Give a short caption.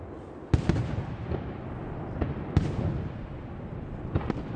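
Aerial firework shells bursting one after another.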